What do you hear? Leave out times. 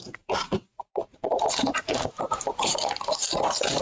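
Hands opening a cardboard trading-card blaster box: a few light taps and clicks.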